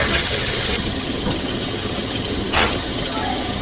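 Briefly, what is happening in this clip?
Pork chop searing in a nonstick frying pan.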